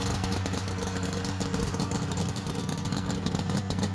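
A 600cc off-road buggy (crosskart) engine idling steadily.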